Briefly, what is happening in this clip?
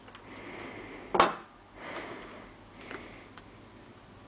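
Utility knife blade scraping and clicking against the plastic top of an inkjet cartridge as it prises up a round seal, with short scratchy scrapes and several sharp clicks.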